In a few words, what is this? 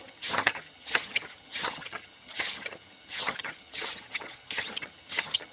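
book pages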